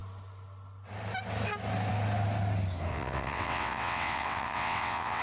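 Locomotive-hauled passenger train of silver Corail coaches passing at speed: a couple of short horn toots about one to one and a half seconds in, then the steady rushing of the coaches rolling past on the rails.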